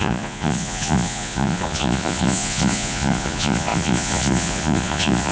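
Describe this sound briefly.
Churchward 4200 class 2-8-0 tank engine No. 4270, a two-cylinder GWR steam locomotive, working a train as it approaches.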